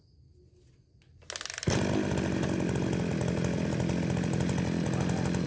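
Kawasaki TJ27 27 cc two-stroke brush cutter engine pull-started. It catches about one and a half seconds in, runs loud and steady, and cuts off suddenly at the end.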